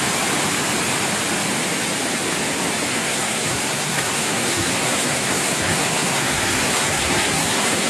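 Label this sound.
waterfall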